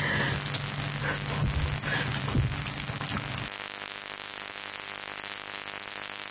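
Background hiss and electrical hum of an old TV broadcast recording: a low hum with a few faint clicks drops away about three and a half seconds in, leaving a quieter steady hiss with a faint buzz.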